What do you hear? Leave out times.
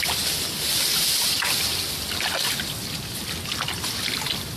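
Weeds being pulled by hand from among rice plants.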